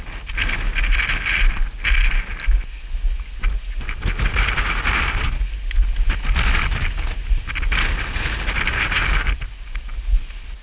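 Wind buffeting the camera's microphone in a steady low rumble, with louder rushing bursts every second or two. Scattered knocks and scrapes of boots and hands on rock come as the climber scrambles up.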